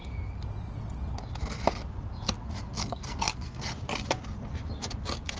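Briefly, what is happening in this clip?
Scissors cutting through a clear plastic 2-liter soda bottle to cut it in half.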